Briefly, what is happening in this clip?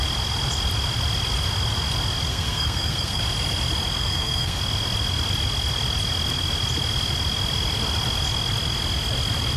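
A steady insect chorus of two unbroken high-pitched trills over a low rumble.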